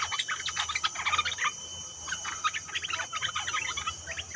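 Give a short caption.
Bulbuls calling in repeated bursts of quick chirping notes, a caged decoy used to lure wild birds, over a steady high insect whine.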